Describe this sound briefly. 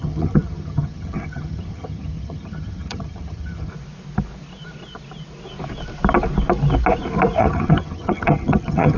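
Scattered knocks and clatter from a fishing kayak and its rods.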